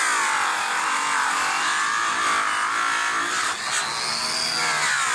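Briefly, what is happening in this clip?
A 15-amp, 6,000 RPM corded rotary polisher spins a cloth buffing wheel against an aluminum wheel rim.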